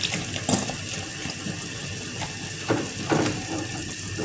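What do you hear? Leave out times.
Kitchen clatter.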